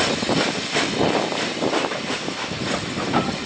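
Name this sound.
steam train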